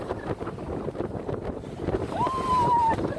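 Wind buffeting the microphone and water rushing along the hull of a sailboat sailing close-hauled. About three quarters through, a short high-pitched tone rises and is held for nearly a second.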